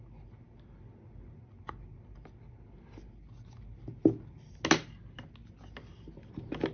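Objects being handled by hand: scattered short clicks and knocks, the loudest a pair about three and a half and four and a half seconds in, with a few smaller taps near the end.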